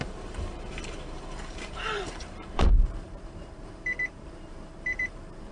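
A car door shuts with a single heavy thump about two and a half seconds in. After it comes a short high double beep, repeated about once a second.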